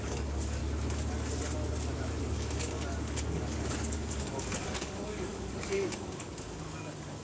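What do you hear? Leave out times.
Inside a 1999 NovaBus RTS transit bus.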